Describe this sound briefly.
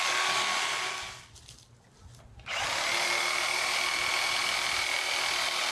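Corded reciprocating saw running as its fresh wood-cutting blade cuts through thick bush roots in the soil, its motor giving a steady whine.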